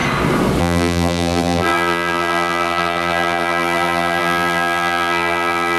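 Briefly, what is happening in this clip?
A broad rumbling noise.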